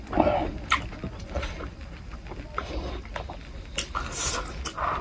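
Close-miked mouth sounds of people chewing goat meat and rice: soft wet chewing, lip-smacks and small mouth clicks, scattered and irregular.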